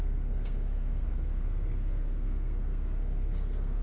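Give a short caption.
A double-decker bus in motion, heard from inside the cabin: a steady low engine and road rumble with a faint constant hum.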